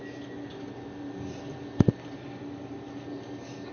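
Two sharp clicks in quick succession about halfway through, from hands working on the sewing machine's parts, over a faint steady hum.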